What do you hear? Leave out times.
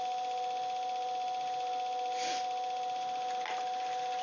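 Steady, unchanging high whine of an electric potter's wheel motor spinning at constant speed.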